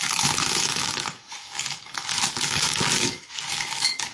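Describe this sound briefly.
Dry, brittle shards of dark NMZhK laundry soap crackling and clattering as they drop into a metal mortar.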